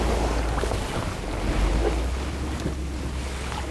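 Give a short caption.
Wooden oar strokes through calm water from a small rowboat, with a few light clicks, over a steady low wind rumble on the microphone.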